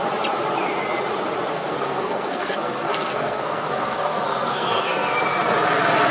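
Steady rumble of passing vehicle traffic, swelling louder near the end as a vehicle comes closer, with two brief clicks and a couple of faint falling whistles over it.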